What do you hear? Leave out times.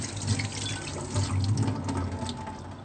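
Kitchen tap running into the sink as a banana is rinsed under it, the water splashing unevenly.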